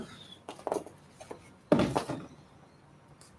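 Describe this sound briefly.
Paper instruction sheet being handled and unfolded, with a few short knocks and rustles from the cardboard kit box being moved.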